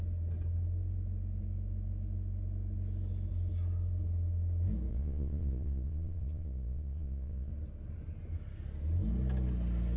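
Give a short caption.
Chevrolet S10 pickup's stock four-cylinder engine driven hard through a manual gearbox.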